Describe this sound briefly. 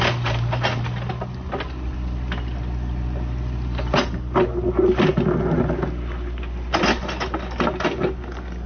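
Excavator's diesel engine running steadily under load, with repeated sharp clanks and scrapes of the bucket and arm working the soil.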